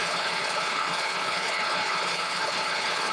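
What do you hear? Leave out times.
Home-movie film projector running: a steady mechanical whir with several constant motor tones, unchanging throughout.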